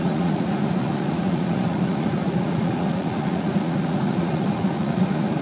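Steady low hum of an idling truck engine, with an even hiss over it and no change throughout.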